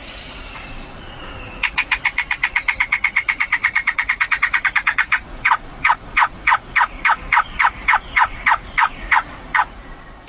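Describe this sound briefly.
Field recording of a yellow-billed cuckoo calling: three runs of rapid, knocking notes.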